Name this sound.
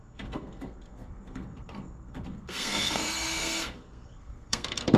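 cordless drill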